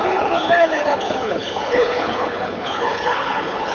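Handball bouncing on a wooden sports-hall court, a few sharp knocks, amid players calling out, echoing in the large hall.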